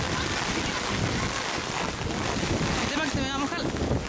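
Steady noise of heavy rain with wind buffeting the microphone. Near the end comes a brief high, wavering vocal cry.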